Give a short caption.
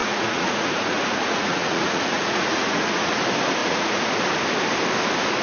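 Steady rushing of creek water, an even hiss that cuts in suddenly and holds unchanged.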